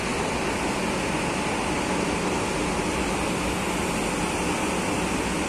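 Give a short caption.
Madrid Metro series 2000A train at the platform, giving a steady noise of its running equipment.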